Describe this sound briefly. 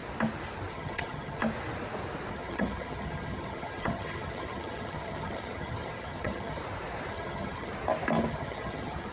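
Folding knife slicing a sausage into rounds on a hard tabletop.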